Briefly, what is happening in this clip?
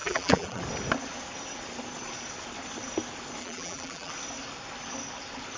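Forest ambience: an insect's pulsing high-pitched trill over a steady hiss.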